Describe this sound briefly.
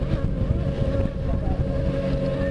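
Racing model powerboat and its chase boat running at speed, a steady engine drone with wind rumbling on the microphone.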